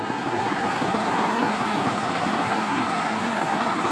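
Pen scratching on workbook paper while a word is written out by hand, a steady, even scratchy hiss that starts just after the beginning.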